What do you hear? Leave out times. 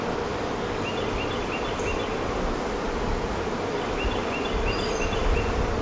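Honeybee colony buzzing as a steady, even hum over an open hive box.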